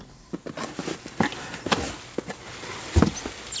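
Cardboard shipping box and plastic bubble-wrap packaging being handled: irregular crinkles, rustles and small clicks, with a heavier thump a little after three seconds.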